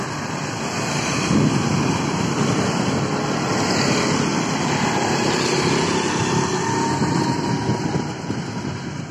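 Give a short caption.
Street traffic heard from a moving bicycle.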